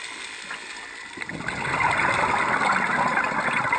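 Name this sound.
scuba bubbles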